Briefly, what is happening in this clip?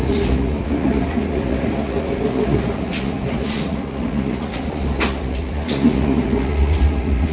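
Cabin sound of a LEW MXA electric suburban train (HÉV) under way.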